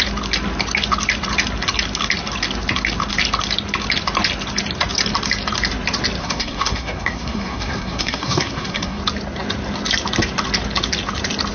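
Dog lapping milk from a stainless steel bowl: a quick, irregular run of wet clicks. Near the end a louder, steady hum cuts in.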